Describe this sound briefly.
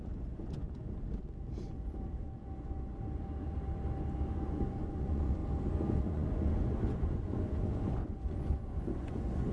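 Cabin noise of a vehicle driving on an unsealed sandy track: a steady low rumble from engine and tyres.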